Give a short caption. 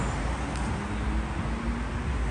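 Street traffic: cars and vans driving past, a steady rush of engines and tyres.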